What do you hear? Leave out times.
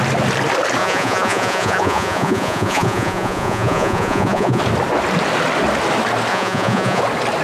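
Sailboat under way at sea: a steady wash of water along the hull and wind, with occasional short knocks from the boat's fittings.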